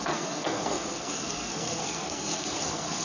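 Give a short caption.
Chopped onion sizzling in a hot nonstick frying pan.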